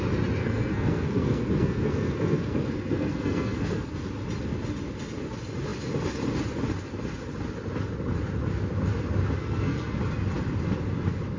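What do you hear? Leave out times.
Double-stack intermodal freight train rolling past close by: a steady, loud rumble and rattle of the well cars, with wheels clacking over the rails.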